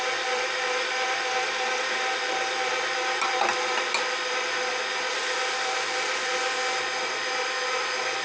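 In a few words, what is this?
stand mixer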